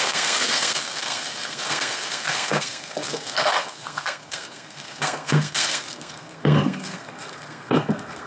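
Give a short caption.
Thin plastic shopping bags rustling and crinkling as groceries are taken out, with several sharp knocks of packs and cans set down on a wooden table.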